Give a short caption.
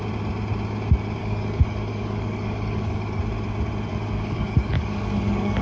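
Flatbed tow truck's engine running steadily while its winch pulls a car up the tilted bed.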